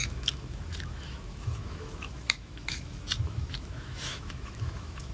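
Close chewing of a mouthful of rice, with scattered light clicks of a metal spoon against a china plate.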